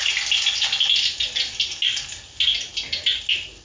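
A wet urad dal bhalla frying in hot oil, sizzling with irregular crackles and pops that thin out and fade toward the end. The spluttering comes from the water on the batter, used to keep it from sticking to the cloth, hitting the hot oil.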